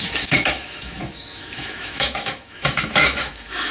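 Metal clinks and clanks from a bench vise, a steel socket and a bearing carrier being handled as a ball bearing is pressed into the carrier in the vise and the parts are taken out. A cluster of clinks comes near the start, with single louder ones about two and about three seconds in.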